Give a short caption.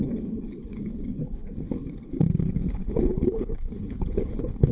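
Muffled underwater rumble of churning, surging sea water, heard through a submerged camera's waterproof housing.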